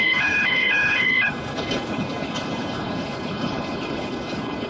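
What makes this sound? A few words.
crossing bell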